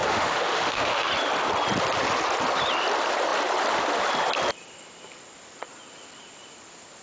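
Water rushing and splashing steadily alongside a canoe's hull. About four and a half seconds in it cuts off abruptly to a much quieter background.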